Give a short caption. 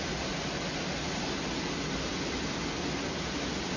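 Waterfall pouring into a rock pool: a steady, even rush of falling water.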